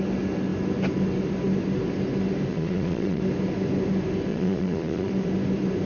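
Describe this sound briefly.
Renfe Class 130 (Alvia) electric train humming steadily with one low electrical tone as it pulls out.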